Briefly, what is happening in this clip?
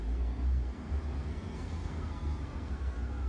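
Diesel multiple unit pulling away from the station.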